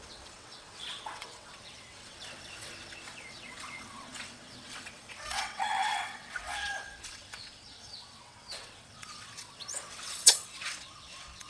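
A rooster crowing in the background about five and a half seconds in, over faint bird chirps, with one sharp click near the end.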